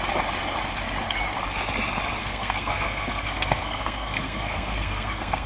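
A pair of bullocks and a plough wading through a flooded, muddy field: steady sloshing and splashing of water and mud, with a few faint clicks.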